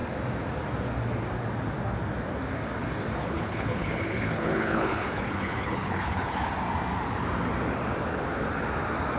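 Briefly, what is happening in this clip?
Steady road traffic on a busy multi-lane city street, cars passing continuously.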